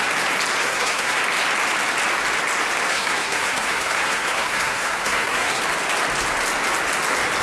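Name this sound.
applause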